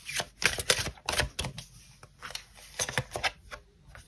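A deck of oracle cards being shuffled by hand: a quick, irregular run of card flicks and snaps that thins out toward the end.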